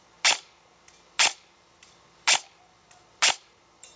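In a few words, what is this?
airsoft gun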